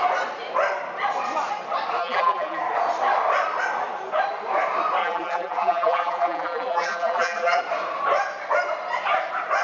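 Dogs barking, one bark after another throughout, over people talking.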